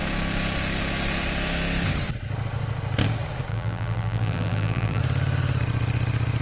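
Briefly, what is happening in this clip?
KTM 790 Duke's 799 cc LC8c parallel-twin engine through its stock exhaust, heard from onboard while riding, the engine note rising and falling with throttle and gear changes.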